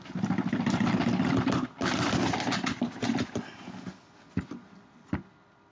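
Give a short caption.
A cardboard shipping case being opened and unpacked by hand: a string of knocks, taps and scrapes of cardboard and boxes being handled.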